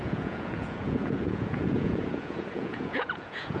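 Wind buffeting a handheld camera's microphone in an uneven low rumble. A short vocal sound about three seconds in, then a spoken word at the end.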